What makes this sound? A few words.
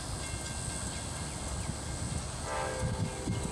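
train horn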